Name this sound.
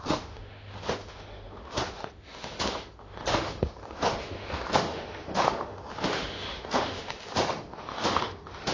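footsteps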